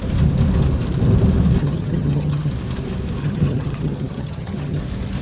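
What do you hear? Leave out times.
Steady rain falling, with thunder rumbling.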